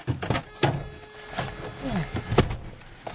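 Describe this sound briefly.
A car door being opened and shut with several sharp clunks.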